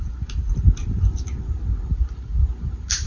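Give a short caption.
Close-miked chewing of shellfish meat: a soft, low, continuous mouth sound broken by sharp wet mouth clicks and lip smacks, about seven in all.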